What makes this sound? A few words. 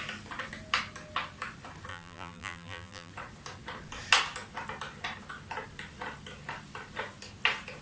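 spoon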